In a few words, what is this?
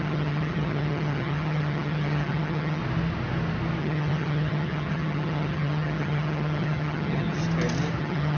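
lab machinery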